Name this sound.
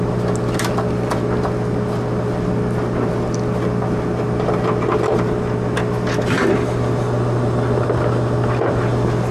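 hand tools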